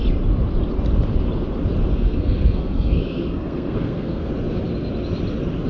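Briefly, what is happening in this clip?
Wind rumbling on the microphone over open water.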